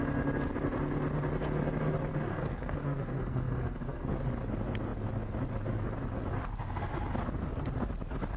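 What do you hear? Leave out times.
A car's engine and road noise heard from inside a moving car, a steady low hum.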